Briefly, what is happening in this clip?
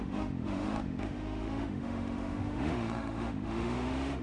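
Dirt bike engine ridden hard, its pitch climbing and dropping over and over as it revs up and shifts through the gears, in several spliced stretches.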